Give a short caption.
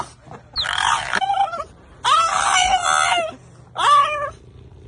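French bulldog 'talking': a string of about eight drawn-out, whining yowls and grumbles with wavering pitch, separated by short pauses.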